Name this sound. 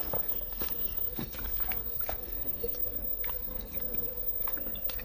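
splash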